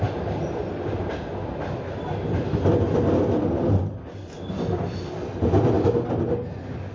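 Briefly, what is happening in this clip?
Train carriage running along the track, heard from inside: a steady rumble of wheels on rails with irregular clicks and knocks.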